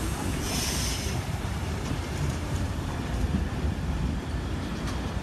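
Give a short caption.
Steam locomotive pulling away.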